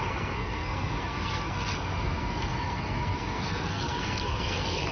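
Steady low motor hum with a faint constant whine over it.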